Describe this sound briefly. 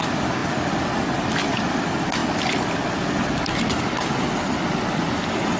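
Hoe chopping into a mound of wet earth.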